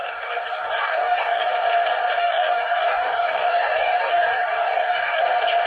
Polder / Shitty Listener - Polder & Shitty Listener
Track Recorded first in RosiÃ¨res aux Salines in France, replayed again in Berlin, in Jason's olympus recorder area, late after the amazing Feuerrote Blume projection.
Berlin, Germany